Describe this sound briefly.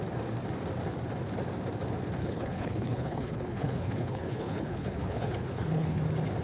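Rain on a Mazda 3, heard from inside the cabin over the car's low steady rumble: an even wash of noise.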